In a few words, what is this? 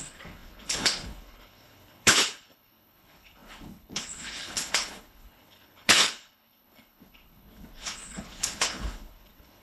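air rifle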